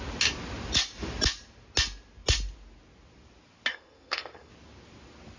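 Claw hammer striking the end of a cam bearing installer's driver bar, driving a cam bearing into a Ford 302 small-block's cam bore. Five sharp metallic strikes about half a second apart, then two lighter taps about a second later.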